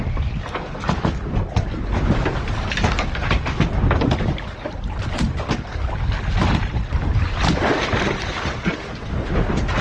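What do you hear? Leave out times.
Wind buffeting the microphone and water washing against a fishing boat's hull, with scattered knocks and clicks throughout.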